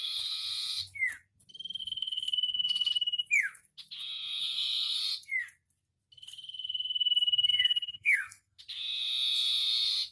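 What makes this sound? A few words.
common iora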